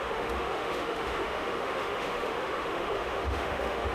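Steady background noise, even and without words, with a couple of soft low thumps near the end as a toddler moves about handling a sofa cushion.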